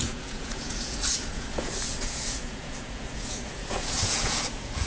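Tarot cards being handled and laid on a cloth: light rustling and a few soft clicks, with a brushing swish about four seconds in as a card is slid into place.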